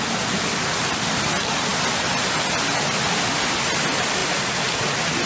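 Mountain stream rushing over rocks: a steady, even rush of water.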